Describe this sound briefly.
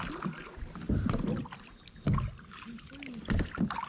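Kayak paddling: the paddle blades dip and splash in the water, with dripping and now and then a sharp knock.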